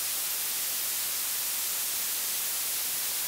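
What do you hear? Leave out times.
Loud, steady static hiss, like white noise, heaviest in the treble. It does not change, and no voices or other sounds come through it.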